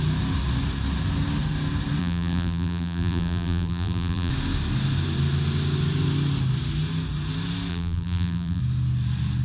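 Demolition derby cars' engines running loudly, revved unevenly so the pitch rises and falls.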